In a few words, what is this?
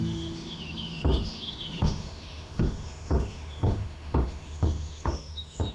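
footsteps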